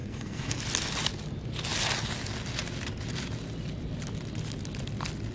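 Dry fallen leaves crackling and rustling in irregular bursts as a hand parts the leaf litter to pick a morel mushroom.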